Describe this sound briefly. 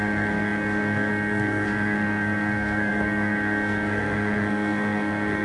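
Steady electric hum with many overtones from a hot air rework station blowing on a phone board, softening the underfill paste around the eMMC chip so it can be scraped off.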